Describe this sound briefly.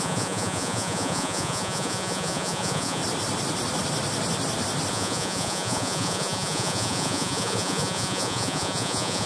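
A shallow stream flowing over stones with a steady rush of water.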